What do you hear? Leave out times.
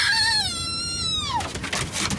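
Toddler squealing and shrieking with excitement, high-pitched cries that slide down in pitch, with quick footsteps tapping on wooden deck boards.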